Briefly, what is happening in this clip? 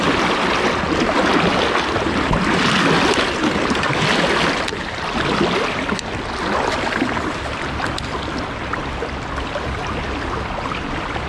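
Shallow river water rushing and splashing around a wading angler's legs and the kayak he tows through the current.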